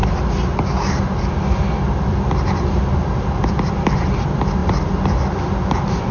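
Stylus writing on a tablet screen: faint scratchy strokes and light taps as letters are drawn, over a steady low hum.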